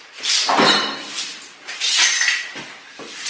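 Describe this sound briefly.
Broom sweeping debris across a concrete floor: a run of scratchy, brushing strokes, mixed with rustling and knocks of trash and garbage bags being moved.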